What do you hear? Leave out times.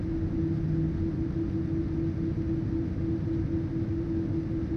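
Boeing 787-9 engines idling with the airliner stopped on the ground, heard inside the cabin at the window.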